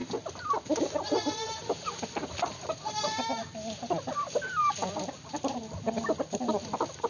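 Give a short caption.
A flock of free-range chickens, roosters and hens, clucking continuously as they forage.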